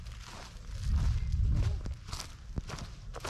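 Footsteps on a dry, leaf-littered dirt trail, with scattered sharp clicks and a brief low rumble about a second in.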